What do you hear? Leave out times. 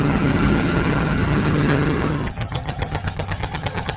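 Heavy diesel vehicle engine sounds, laid over the toy footage: a truck engine straining and revving, rising and falling in pitch.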